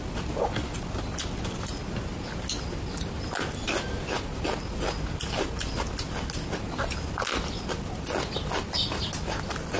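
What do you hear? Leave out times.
A person chewing crunchy raw vegetables close to the microphone: a steady stream of small crisp crunches and mouth clicks.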